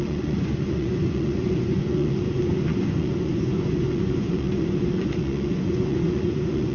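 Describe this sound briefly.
Steady low rumble inside the cabin of a Boeing 767-400ER taxiing in at low speed, its twin GE CF6-80C2 turbofans at idle.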